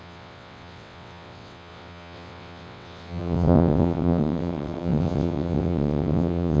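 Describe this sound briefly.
Thunderstorm.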